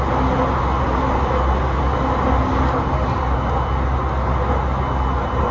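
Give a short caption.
Interior noise of a JR East E721-series electric train running: a steady low rumble of the wheels on the rails under a hum of steady low tones.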